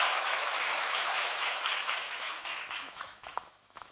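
A large audience applauding, the clapping dying away about three seconds in with a few last scattered claps.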